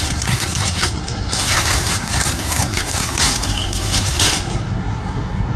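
A thin clear plastic bag crinkling and rustling as hands pull it off and handle it, in a run of irregular crackles with one sharper crackle about three seconds in; the rustling stops about four and a half seconds in.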